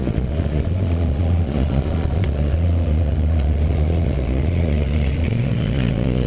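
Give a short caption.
Polaris Sportsman 850 ATV's twin-cylinder engine running under way, heard from on board, its revs rising and falling several times. A steady rushing noise runs underneath.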